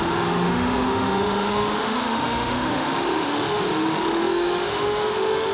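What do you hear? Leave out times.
Twin-turbo Corvette C7 V8 on a chassis dyno, with the X-pipe off the exhaust, making a wide-open-throttle pull.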